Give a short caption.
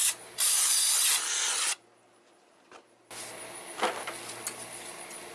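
Aerosol carburetor cleaner sprayed in short bursts.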